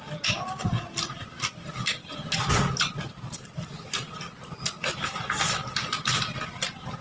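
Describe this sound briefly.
Close-up eating sounds: chewing and lip smacking as rice is eaten by hand, with crackling rustles of the paper food wrapper.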